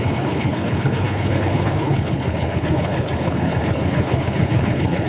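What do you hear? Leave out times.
Backhoe's diesel engine running steadily, heard from inside the operator's cab.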